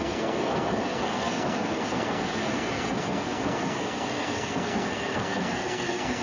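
An electric train passing through the station on the track beside the platform: a steady, loud rail running noise.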